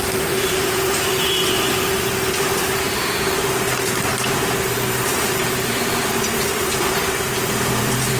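Cable caterpillar haul-off machine running: a steady motor hum with a constant mid-pitched tone, and a lower hum that swells twice. A couple of faint clicks about four and a half seconds in.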